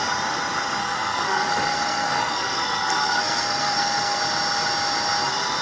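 Hydraulic pump of a 1/14 scale LESU RC backhoe loader running with a steady whine while the backhoe arm and bucket are worked. Its pitch dips slightly a couple of times.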